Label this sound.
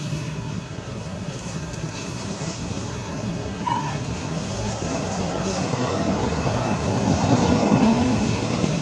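vehicle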